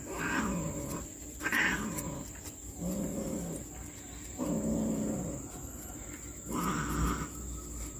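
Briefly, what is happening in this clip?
Cats mating.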